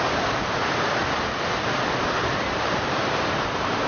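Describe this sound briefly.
Ocean surf breaking on a sandy beach: a steady, unbroken rush.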